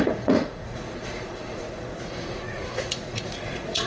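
Hard plastic engine cover being handled and set down: two sharp knocks just after the start, then a few light clicks near the end.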